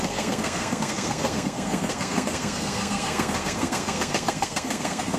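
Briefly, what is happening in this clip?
Mixed freight train cars (boxcars, covered hopper, flatcars, tank car) rolling past: a loud, steady rumble of steel wheels on the rails with continuous fast clicking and clattering.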